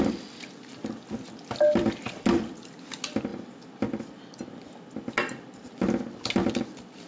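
Gloved hands rubbing seasoning and marinade into a raw bone-in pork picnic roast: irregular wet squishes and slaps of meat being worked.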